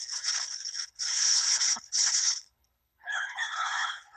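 A few seconds of rustling, handling noise in three bursts, then a rooster crowing near the end.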